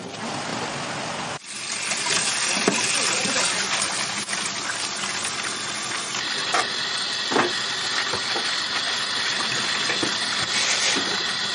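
Tap water running steadily onto a head of iceberg lettuce, with the wet leaves being handled and pulled apart under the stream; a few short crackles of handling stand out.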